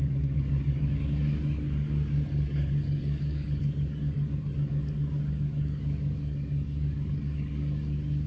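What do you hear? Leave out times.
An engine running steadily nearby: a low, even drone with a fast throb.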